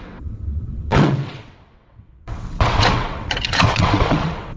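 Bolt of a bolt-action rifle being worked between shots. A sharp knock with a ringing tail about a second in, then from about halfway a run of metallic clicks and sliding as the bolt is cycled to chamber the next round.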